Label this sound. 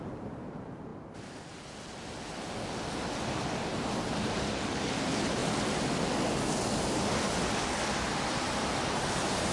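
waterfall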